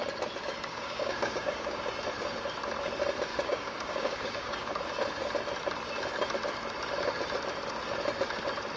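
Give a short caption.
Machine running with a steady mechanical hum and a fast rattle, shaking hard enough to set a stainless steel jug resting on it vibrating; the shaking and noise are suspected to come from an off-balance shaft.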